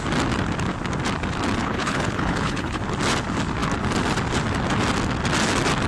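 Class S11 diesel multiple unit train running at speed: a steady rumble and rush of air, dense with short clicks and rattles from the wheels and carriage.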